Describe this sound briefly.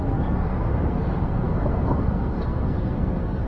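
Car driving through city traffic: a steady engine and road rumble with scattered faint high chirps.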